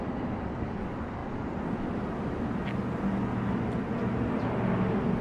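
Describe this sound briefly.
Road traffic on a city street.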